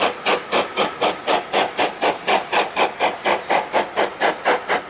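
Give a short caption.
Steam locomotive working hard as it approaches.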